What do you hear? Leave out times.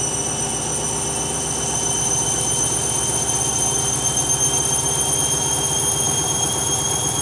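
Candy front-loading washing machine's drum motor whining over a low hum, the whine climbing slowly and steadily in pitch as the drum gathers speed.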